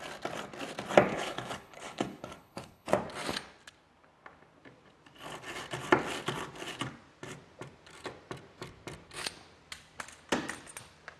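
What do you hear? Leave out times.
A Stanley Yankee 130A spiral ratchet (push) screwdriver being pumped to drive screws into a wooden hull plank. It makes rapid ratcheting strokes with sharp clicks, in three runs separated by short pauses.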